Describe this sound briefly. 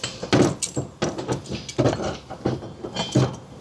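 Irregular metallic clinks and rattles from metal parts and hand tools being handled in a car's engine bay, in clusters with pauses between them.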